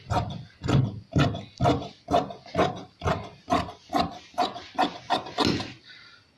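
Tailor's shears cutting through fabric in a steady run of crunching snips, about two a second, stopping about five and a half seconds in.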